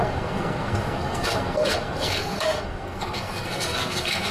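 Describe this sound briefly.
Metal spatula scraping and tapping against a carbon-steel wok while stirring and breaking up sugar melting into caramel.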